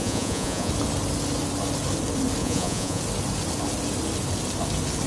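Skewered prawns frying in ghee in a pan: a steady, even sizzle. A faint low hum comes and goes behind it.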